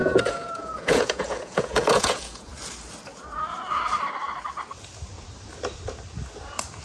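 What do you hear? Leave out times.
Chickens.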